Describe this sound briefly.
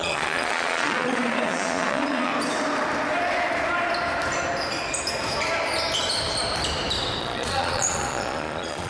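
Live basketball game in a gymnasium: the ball bouncing on the hardwood floor, with voices throughout.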